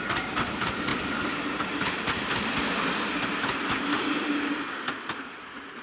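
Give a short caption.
Steam-hauled passenger train approaching and passing close by.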